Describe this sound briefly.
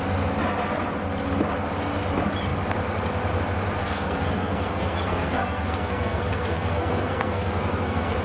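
Cat 390D high-reach demolition excavator's diesel engine running steadily under load, with a steady tone over the engine hum. Now and then there is a sharp crack or knock as concrete breaks off the building.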